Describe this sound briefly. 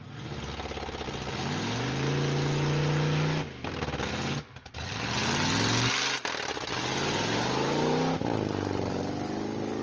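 Ford F-150 pickup's engine revving up and down repeatedly as the truck pulls slowly through mud. It needs a lot of throttle before it moves, which the crew puts down to low fuel or a failing transmission.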